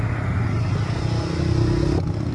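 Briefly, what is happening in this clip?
ATV (quad bike) engine running steadily while being ridden, its note shifting up and down a little with the throttle.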